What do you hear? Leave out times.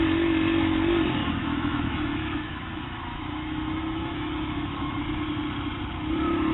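Yamaha TT-R125's single-cylinder four-stroke engine running under throttle, heard from on the moving dirt bike, its pitch rising and falling as the rider works the throttle.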